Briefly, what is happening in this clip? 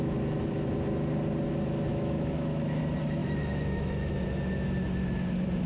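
Stock car's racing engine heard from inside the cockpit at race speed.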